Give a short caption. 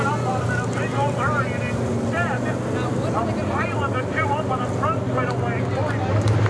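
Several dirt-track modified race cars' engines running as the pack circles the track.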